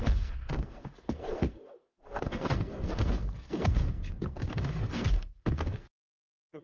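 Fight-scene punch and kick impacts: a rapid, loud series of thuds and whacks. The sound cuts out abruptly twice, about two seconds in and again about six seconds in, and is much quieter near the end.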